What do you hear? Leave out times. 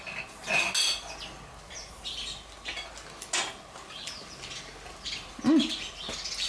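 Cutlery on plates: a knife and fork tapping and scraping on plates as food is cut and served, heard as scattered sharp clinks.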